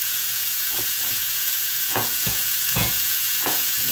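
Thick 40-ounce ribeye steak sizzling on a hot stovetop grill pan: a steady hiss, broken by four sharp pops around the middle, the loudest a little after two and a half seconds in.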